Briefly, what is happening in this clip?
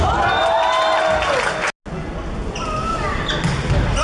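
Indoor volleyball play in an echoing sports hall: sharp slaps of the ball being hit and spiked, sneakers squeaking on the court, and players and spectators shouting.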